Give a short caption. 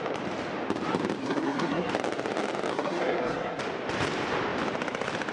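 Dense fireworks barrage: aerial shells and crackling stars bursting overhead in rapid, overlapping bangs and crackles, with no break.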